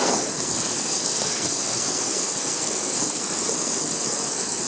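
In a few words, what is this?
river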